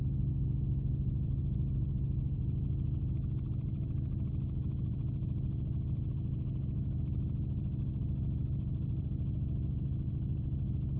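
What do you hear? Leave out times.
Helicopter in flight heard from inside the cabin: a steady low drone of engine and rotor with no change.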